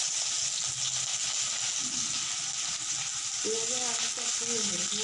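Chopped onion sizzling in hot mustard oil in a kadai, a steady hiss. A faint voice comes in briefly past the middle.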